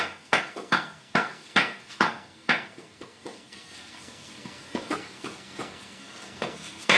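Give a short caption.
Hand hammering.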